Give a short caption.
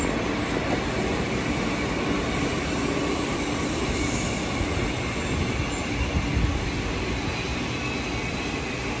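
Passenger train running through the station.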